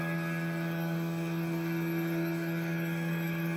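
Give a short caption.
CNC router's stepper motors whining steadily as the gantry travels in a homing cycle.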